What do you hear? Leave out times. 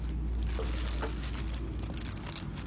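Small clear zip-lock plastic bags crinkling and rustling as they are opened and handled.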